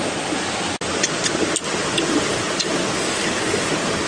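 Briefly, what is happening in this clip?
Steady rush of a flowing river, with scattered sharp clicks of small clam shells clinking against each other and the rock.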